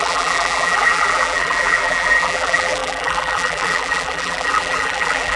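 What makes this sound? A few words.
hair dryer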